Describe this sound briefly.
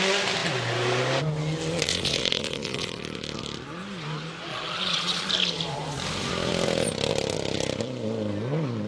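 Rally car engines run hard as cars pass through corners one after another, the pitch climbing and dropping with gear changes and quick throttle blips, with tyre noise under the engines.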